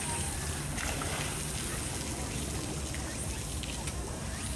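Steady low background rumble with faint, distant voices and no clear splashing.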